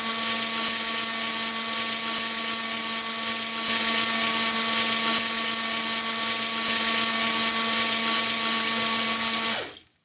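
Car windscreen washer nozzle spraying a fine mist: a steady, quiet hiss with the even hum of the small electric washer pump. It cuts off shortly before the end.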